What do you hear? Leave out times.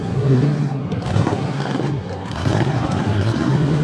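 Several half-ton pickup truck engines revving hard in a demolition derby, their pitch climbing and falling again and again as the trucks accelerate, back up and ram each other.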